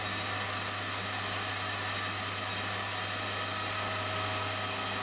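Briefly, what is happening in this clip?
Metal lathe running steadily with an even motor hum, spinning an aluminium alloy spinner while a hand-held freehand turning tool takes fine cuts across it.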